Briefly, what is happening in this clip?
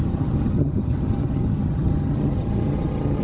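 Small motorboat's engine running steadily at cruising speed, a constant drone with no change in pace.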